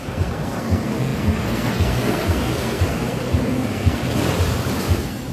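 Small waves washing up a sandy beach, the hiss of one wash swelling and peaking about two-thirds of the way through. A soft low thud repeats about twice a second underneath.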